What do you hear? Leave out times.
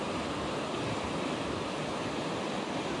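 River rapids rushing: a steady, even hiss of fast-flowing water.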